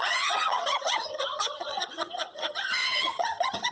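Women laughing hard in high-pitched fits of giggles.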